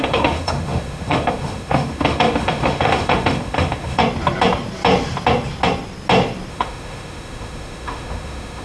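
Light bulbs being screwed by hand into a ceiling light fixture's sockets: a run of quick clicks and scrapes that stops about six seconds in.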